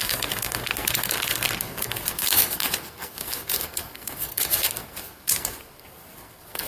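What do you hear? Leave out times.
Clear plastic bag crinkling and rustling in irregular crackles as it is handled and wrapped around a plastic bike pedal.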